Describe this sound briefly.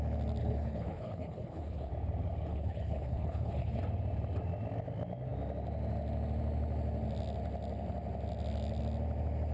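Pickup truck's engine with a single stack exhaust, heard from the truck bed during a truck pull.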